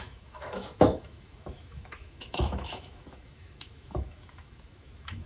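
Small tomatoes being picked from a bowl and set one by one into a stainless steel pan of raw whole fish: scattered soft taps and light knocks, several over a few seconds.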